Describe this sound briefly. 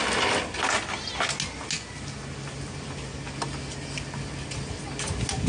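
Scattered sharp knocks and clicks of bamboo slats and sticks being handled and fitted on a small fence.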